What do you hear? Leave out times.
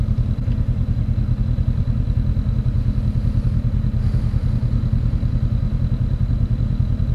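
A 2019 Honda CB500X's parallel-twin engine runs at low speed with a steady low pulse, heard close from the handlebars.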